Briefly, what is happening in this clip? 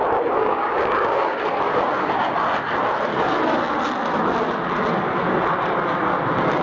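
Lockheed Martin F-22 Raptor's twin Pratt & Whitney F119 turbofan engines heard in flight as the jet pulls into a steep climb: loud, steady jet noise.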